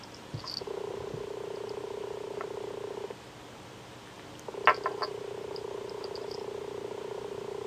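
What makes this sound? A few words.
cat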